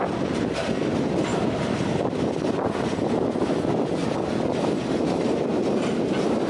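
Freight train cars rolling past at close range: a steady rumble of steel wheels on the rails, with occasional knocks.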